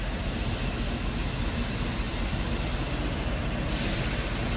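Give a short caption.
Portuguese Class 1400 diesel locomotive's English Electric engine running with a steady low rumble.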